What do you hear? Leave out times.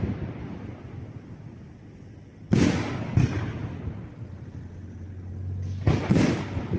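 Aerial firework shells exploding.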